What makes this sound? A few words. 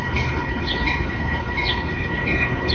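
train bell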